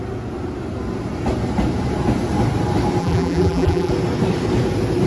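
EH200 twin-unit electric freight locomotive passing close, hauling oil tank wagons: its running noise grows louder as it draws level, with a steady hum and wheels clicking over the rail joints.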